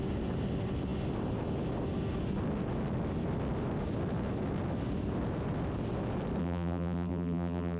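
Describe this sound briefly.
Yamaha XJ6's 600 cc inline-four engine at full throttle, its revs climbing slowly as the remapped bike accelerates toward top speed. Heavy wind noise on the microphone runs under it.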